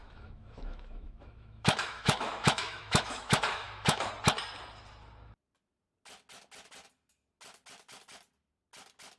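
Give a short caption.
ICS M.A.R.S. airsoft electric rifle firing: single sharp shots and quick strings of shots.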